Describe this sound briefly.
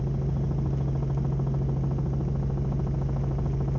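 Helicopter in flight: a loud, steady drone with a constant low hum.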